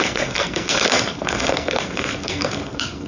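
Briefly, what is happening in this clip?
A Hershey's Drops candy pouch being opened and handled.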